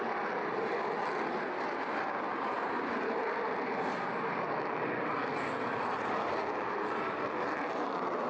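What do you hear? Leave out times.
The twin turbofan engines of a Sukhoi Su-35 fighter jet at high power during takeoff and a steep climb. It is a loud, steady rush of jet noise that does not let up.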